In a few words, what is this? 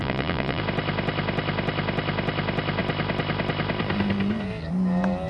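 car engine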